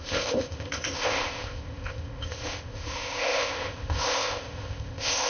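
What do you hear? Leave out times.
Push broom sweeping fallen leaves across paving.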